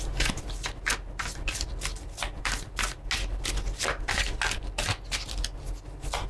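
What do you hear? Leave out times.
A deck of tarot cards being shuffled by hand.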